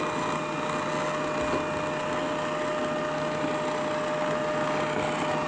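Beko RS 2121 robot vacuum running on a rug: a steady whir from its suction fan and brushes, with a constant high whine over it.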